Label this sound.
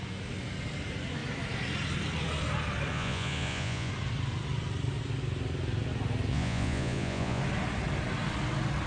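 vehicle engine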